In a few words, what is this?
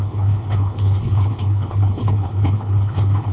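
electrical hum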